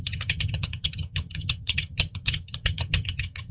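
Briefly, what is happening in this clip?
Continuous fast typing on a TG67 V3 mechanical keyboard with Kinetic Labs Latte linear switches (HMX, 63.5 g) under 1.5 mm dye-sub PBT keycaps, dense key strikes and bottom-outs close to the microphone.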